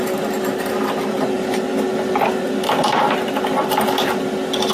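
A steel C-clamp knocking and scraping against a galvanized steel pipe as it is fitted over the pipe and tightened down to the bench, a cluster of short clinks and clatters in the second half. A steady faint hum lies underneath.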